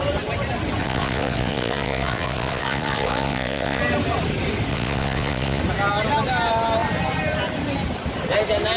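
Busy street sound: several people talking in the background over a steady low rumble of vehicle engines.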